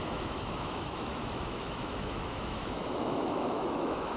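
Ocean surf breaking and washing up a sandy beach, a steady rush that swells a little about three seconds in, with wind rumbling on the microphone.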